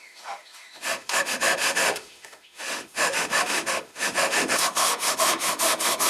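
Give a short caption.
Hand saw cutting across an old, weathered wooden post. A few short starting strokes give way to fast, even back-and-forth strokes.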